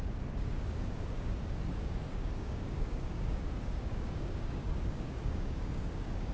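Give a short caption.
Brown noise: a steady, unchanging deep rushing hiss, strongest in the bass and fading toward the treble.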